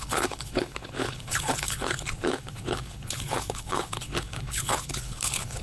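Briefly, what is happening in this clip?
Hard clear ice being bitten and chewed.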